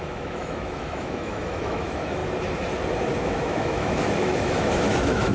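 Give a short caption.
Subway train approaching along the tunnel into an underground station. Its rumble grows steadily louder.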